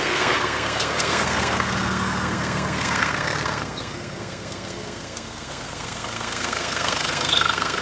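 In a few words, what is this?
tyre deflation, car engine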